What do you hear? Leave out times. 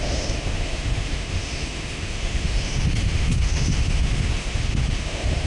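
Outdoor ambience: short, high chirping calls now and then.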